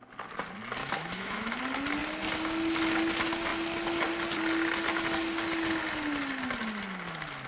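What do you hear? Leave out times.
Royal Prestige Power Blender's 1500-watt motor spinning up, running at full speed and winding down.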